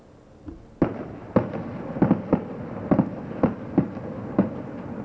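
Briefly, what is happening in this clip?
Aerial fireworks bursting.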